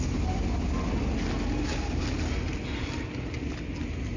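Steady low outdoor rumble with a few soft rustles and clicks about two seconds in.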